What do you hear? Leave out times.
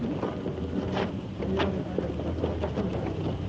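Outdoor wind noise on the microphone, a steady low rumble, with irregular sharp knocks and clatters from a crowd moving close by.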